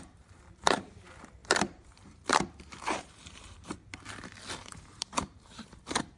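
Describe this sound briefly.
Fluffy slime mixed with foam beads being pressed and squeezed by hand.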